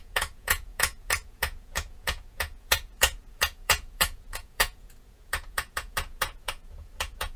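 A long flexible clay blade chopping polymer clay into crumbs, clicking sharply each time it comes down on the glass work mat. The clicks come at about three a second and quicken in the second half.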